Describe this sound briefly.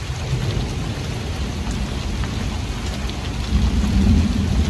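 Steady rain hiss under a thunderstorm, with rolling thunder rumbling low several times.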